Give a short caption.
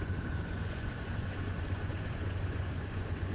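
A small motorboat's engine running steadily while the boat is under way, a constant low drone with water and wind noise over it.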